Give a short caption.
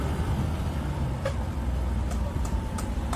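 Mitsubishi Canter light truck's diesel engine pulling up a steep grade.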